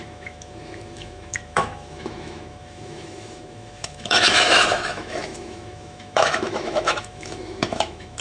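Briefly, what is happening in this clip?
Metal spoon clinking and scraping against a tin can and a stainless steel saucepan as thick paste is spooned out.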